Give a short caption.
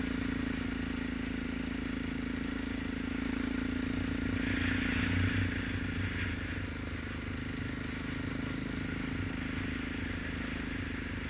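Suzuki KingQuad 700 ATV's single-cylinder four-stroke engine running while riding, its note rising and falling with the throttle, over a rattle of tyres and bodywork on a rough, muddy track.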